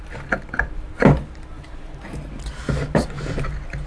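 Scattered metallic clicks and knocks as an air cooler motor's rotor shaft, its rust just sanded off, is worked back and forth out through the bush in the motor's end cover, with one louder knock about a second in.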